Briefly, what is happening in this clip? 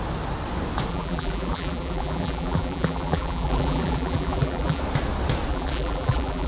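Small hammer tapping a tent stake into the ground through snow.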